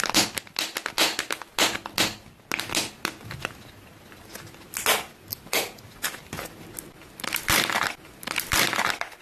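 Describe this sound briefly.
Kinder Joy eggs being unwrapped by hand: irregular crinkling and tearing of the foil wrapping and of the foil seal peeled off the chocolate half, mixed with sharp clicks of the plastic egg halves being handled.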